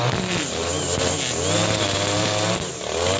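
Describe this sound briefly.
Backpack brush cutter's small petrol engine running under load while cutting grass.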